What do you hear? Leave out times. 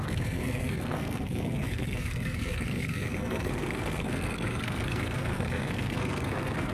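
Tractor engine running steadily while the tractor drives, heard loud and close from the driver's seat.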